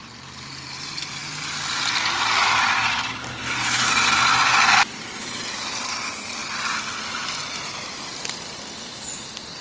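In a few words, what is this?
traffic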